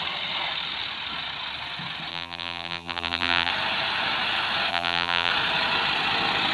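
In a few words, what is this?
tractor engine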